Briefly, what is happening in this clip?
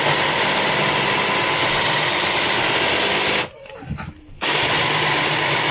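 Hand blender with a chopper bowl attachment running steadily, chopping herring with processed cheese and butter.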